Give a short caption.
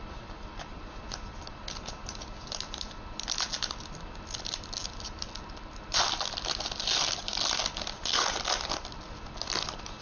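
Foil wrapper of a trading card pack being torn open and crinkled by hand.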